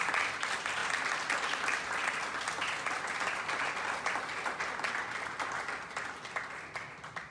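An audience applauding, dense clapping that starts all at once, holds steady for about seven seconds, then dies away near the end.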